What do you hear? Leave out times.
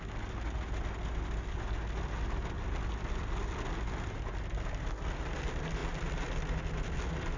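Heavy rain and hail drumming on a car's roof and windscreen, heard from inside the cabin over the steady low rumble of the moving car.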